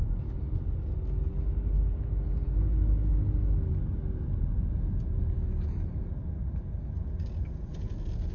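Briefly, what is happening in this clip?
Low, steady rumble of a car driving slowly, heard from inside the cabin: engine and tyre noise.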